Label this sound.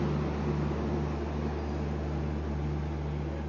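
train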